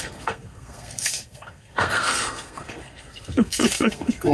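A man chuckling in short, breathy bursts during the second half, after a couple of audible exhales.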